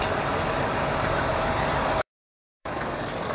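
Heavy diesel truck engine running steadily at idle, with a steady whine over it. The sound cuts out for about half a second a little past halfway, then the engine noise picks up again.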